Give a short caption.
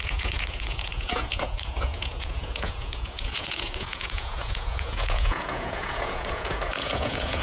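Open flames of an improvised tin-can burner crackling and fluttering, with irregular sharp pops and crackles, a few louder clusters, and a low steady rumble underneath.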